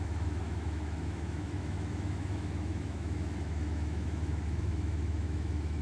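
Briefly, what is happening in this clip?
A diesel passenger train idling at the platform: a steady, unbroken low engine hum.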